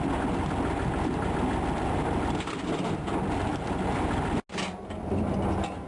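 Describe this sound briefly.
PTO-driven Weimer HN200 firewood processor running, a dense mechanical clatter with frequent knocks and wood-crunching noises.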